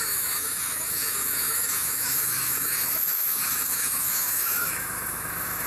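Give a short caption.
McHale bale wrapper wrapping a haylage bale in stretch film.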